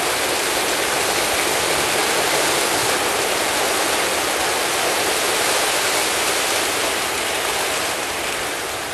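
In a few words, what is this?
rain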